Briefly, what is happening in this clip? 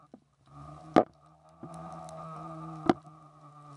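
Underwater sound picked up through a camera housing lowered to the seabed on a fishing line.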